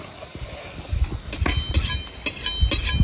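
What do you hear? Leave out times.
Two steel knife blades drawn and struck against each other in a quick run of strokes, each stroke leaving a ringing metallic tone: a knife being honed against another blade.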